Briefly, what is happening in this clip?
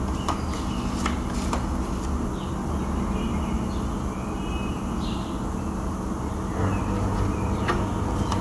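Plastic spreader drawing body filler (bog) across a bus side-panel skirt.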